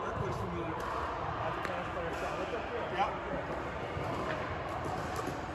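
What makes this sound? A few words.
pickleball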